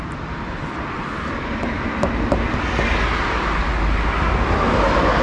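A car driving past, its tyre and road noise swelling with a low rumble to its loudest about four and a half seconds in.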